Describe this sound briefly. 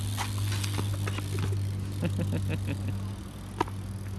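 BMX bikes rolling on a concrete court under a steady low hum, with a few light clicks.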